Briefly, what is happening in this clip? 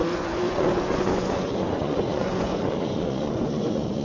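Motorcycle engine heard onboard while riding, with wind rush. The engine holds fairly steady revs through the bends.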